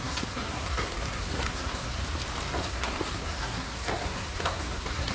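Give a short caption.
Steady rain falling on wet fallen leaves and a water-filled birdbath, with scattered louder single drops tapping through it.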